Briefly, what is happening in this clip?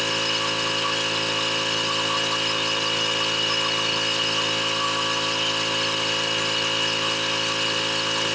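Pressure washer running steadily at one constant speed, its engine and pump humming under a steady spray hiss.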